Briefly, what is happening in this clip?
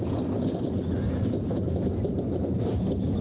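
Tilt-A-Whirl ride running, heard from aboard a spinning car: a loud, steady, low rumble of the rolling cars and platform machinery.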